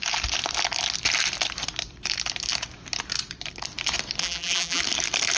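Plastic cellophane wrap on a pack of baseball cards crinkling and crackling as fingers pick at it and peel it open, an irregular run of many small crackles.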